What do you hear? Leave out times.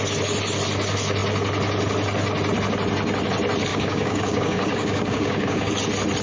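Belt-driven electric meat grinder running steadily with a loud low hum while it grinds crunchy ring chips that are pushed down into its hopper.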